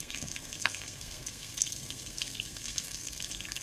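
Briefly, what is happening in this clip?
Lemon sole fillets frying in butter and oil in a pan: a faint, steady sizzle full of fine crackles.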